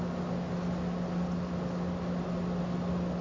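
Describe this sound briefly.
Hand-held lab gas burner's blue flame running steadily: an even rushing noise over a constant low hum.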